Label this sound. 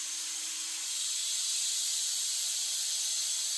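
power drill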